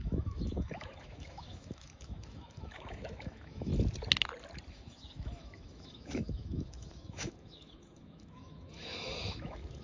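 Shallow water sloshing and gurgling around shore rocks while a dog noses among the stones at the waterline, with a few sharp clicks and a short noisy burst about nine and a half seconds in.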